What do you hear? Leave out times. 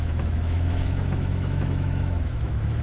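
Engine of an off-road 4x4 heard from inside the cab, running under load with the revs rising and falling as it drives a muddy, rutted track, with occasional sharp knocks.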